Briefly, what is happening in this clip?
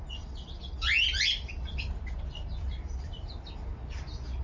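Caged pet birds chirping, with about five louder, sharp calls that rise in pitch, scattered through, over a steady low hum.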